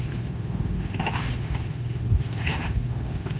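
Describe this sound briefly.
Footsteps in flip-flops sloshing and splashing through ankle-deep seawater over a sandy tidal flat, irregular.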